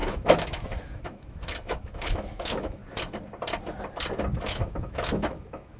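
7/16-inch wrench clicking against a nut as it is cranked tight on a riding mower's steel deck: an irregular series of sharp metal clicks, a few a second.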